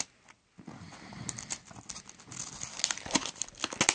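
Thin clear plastic film crinkling in irregular crackles as it is peeled off a combination waterstone. There is a brief near-silent pause about half a second in.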